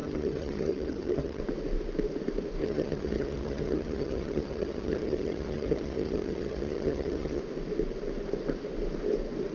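Steady, muffled rain sound: a dense, even patter of drops, low in pitch, with a low hum underneath.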